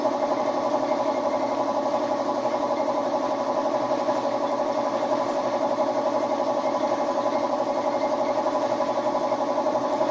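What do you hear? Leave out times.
Air compressor running with a steady, unchanging mechanical hum.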